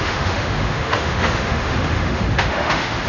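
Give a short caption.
Union Pacific intermodal freight train, flatcars loaded with truck trailers, rolling steadily past. Its wheels clack irregularly over the rail joints under a continuous rumble.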